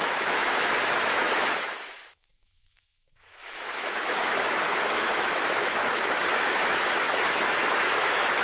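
Studio audience applauding. The applause dies away about two seconds in, then a second round swells up and holds steady.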